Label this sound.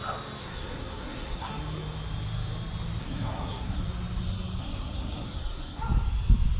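drone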